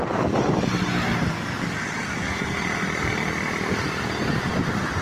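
Road traffic at close range: motorcycle and car engines running and the rush of tyres, a loud steady din.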